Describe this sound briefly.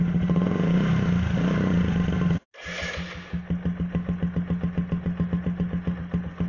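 Single-cylinder motorcycle engine (Bajaj Discover) running with a plastic bottle fixed over its silencer tip, a homemade trick to make the exhaust sound like a KTM Duke; the exhaust pulses rattle and buzz through the bottle as the engine is revved up and down a few times.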